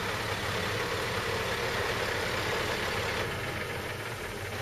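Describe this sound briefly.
Diesel engine of a milk tanker truck running steadily while the truck is moved over slowly.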